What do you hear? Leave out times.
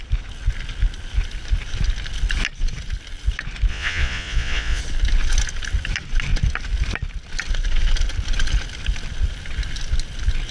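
Mountain bike descending a dirt and gravel trail at speed: tyres rumbling over the ground and wind buffeting the microphone, with frequent sharp clacks and rattles from the bike over bumps.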